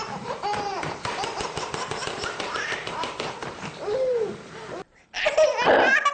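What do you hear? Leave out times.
Babies laughing hard: first a long run of giggling belly laughs.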